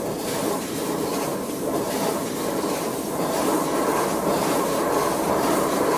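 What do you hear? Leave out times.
Small live-steam ride-on locomotive running with a steady hiss of steam.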